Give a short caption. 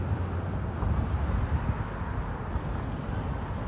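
Steady road traffic on a city street: an even hum of passing cars with a low rumble.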